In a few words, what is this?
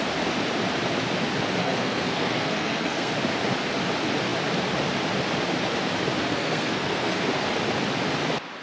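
stream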